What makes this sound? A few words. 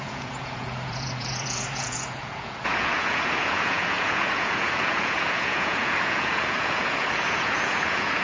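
ambient noise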